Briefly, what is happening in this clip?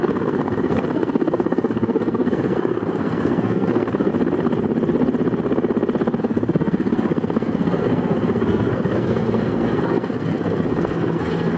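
Mil Mi-171Sh military helicopter running steadily at power, the sound of its twin turboshaft engines and five-blade main rotor, as it lifts off the ground into a low hover.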